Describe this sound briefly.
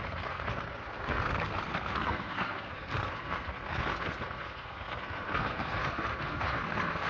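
Eurocopter EC135 air-ambulance helicopter taking off close by.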